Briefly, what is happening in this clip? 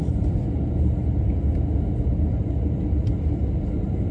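Steady low rumble of a commuter electric train running at speed, heard from inside the passenger car: wheels on the rails and running noise.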